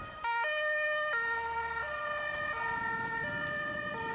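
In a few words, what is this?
siren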